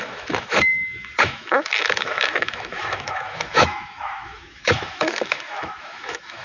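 Oil palm harvesting chisel (dodos) on a pole chopping into the stalk of a ripe fruit bunch: a series of sharp, irregularly spaced chops into fibrous wood, with rustling of dry fronds between the blows.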